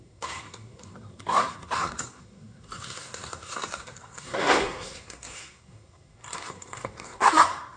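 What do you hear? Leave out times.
Plastic novelty containers being picked up and set down on a table one after another: irregular clacks and rattles with a few short scrapes.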